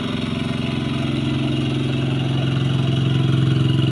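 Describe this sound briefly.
Kubota walking tractor's single-cylinder diesel engine running steadily as it plows a flooded rice paddy, its note shifting a few times under changing load. It grows louder as the tractor comes closer.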